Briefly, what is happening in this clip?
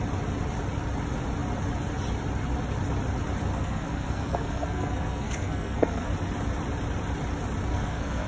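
Steady low rumble of vehicle engines and street traffic, unbroken for the whole stretch, with a faint steady hum.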